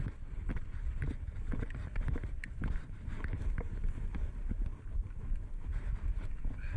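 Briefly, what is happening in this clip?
Wind rushing over the microphone while cycling on the road. A steady low rumble runs throughout, with scattered clicks and knocks.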